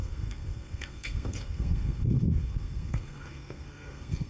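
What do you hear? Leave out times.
Hands working a raw whole chicken on a wooden cutting board: irregular soft low thumps with scattered sharp little clicks.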